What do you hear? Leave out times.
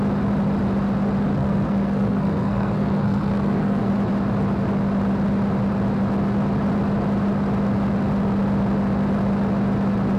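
Spitfire's Rolls-Royce Merlin V12 engine droning steadily in cruise flight, heard from inside the cockpit: a strong, even low hum over a dense roar of engine and airflow.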